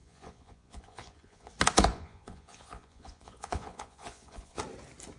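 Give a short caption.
A cardboard box being cut open with scissors and pulled apart: irregular scraping, clicking and tearing of cardboard, with several louder thumps.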